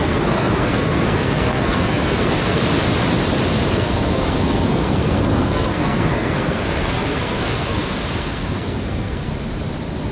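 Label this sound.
ocean surf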